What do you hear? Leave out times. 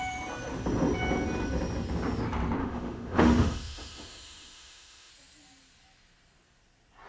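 Keisei 3000 series commuter train's sliding passenger doors operating at a station stop.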